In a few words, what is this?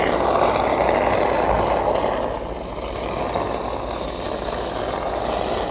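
spray foam can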